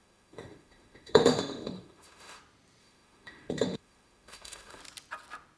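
Hard twice-baked biscotti set down into a glass storage jar: a series of short clinks and knocks against the glass with a brief ring, the loudest about one and a half seconds in.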